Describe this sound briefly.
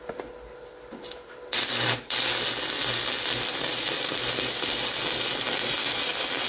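Stick (arc) welder with the electrode on steel: a few short clicks as the arc is struck.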